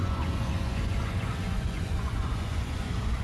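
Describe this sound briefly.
Steady low rumble of motor vehicle traffic.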